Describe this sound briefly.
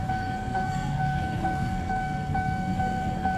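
Railway level-crossing warning alarm sounding one steady high tone without a break, over the low rumble of idling motorcycle and bus engines waiting at the lowered barrier.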